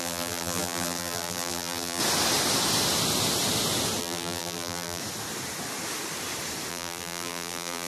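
Sea surf breaking and washing over rocks, a steady rush that eases after about five seconds and builds again near the end.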